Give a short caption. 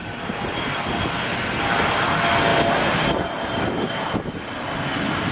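Airliner's engines passing close by.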